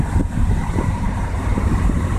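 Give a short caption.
Wind buffeting the microphone: a loud, gusty low rumble that flutters in strength, with a faint steady tone underneath.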